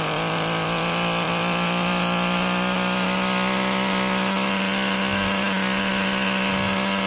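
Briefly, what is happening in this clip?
Small two-stroke nitro glow engine of an RC monster truck, glow igniter on its plug.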